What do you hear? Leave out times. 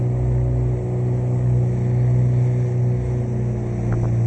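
Motorboat engine running steadily under way, a constant low drone.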